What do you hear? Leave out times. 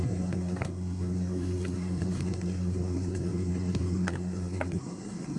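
A cat eating wet food from a metal dish, with many small wet chewing and lapping clicks.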